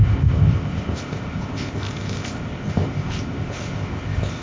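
A small kitchen knife peeling a potato by hand: faint scraping and cutting sounds. A sharp knock comes right at the start, then a few soft thumps, all over a steady low hum.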